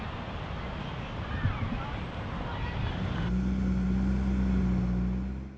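Open-air ambience with faint distant voices. About halfway through it gives way abruptly to a steady low engine hum, which stops just before the end.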